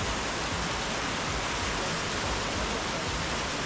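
Steady, loud rush of water from a small mountain waterfall.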